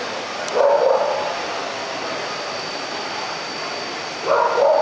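A dog yipping and barking in two short bursts, a couple of yips about a second in and again near the end, over steady hall noise with a faint high steady tone.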